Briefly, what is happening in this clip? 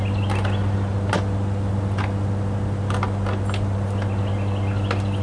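Feet shifting and crunching on gravel, with a few sharp clicks.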